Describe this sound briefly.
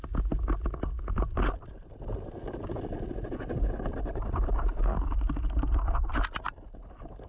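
Underwater camera audio of a diver moving through the water: a heavy low rumble of water against the camera housing.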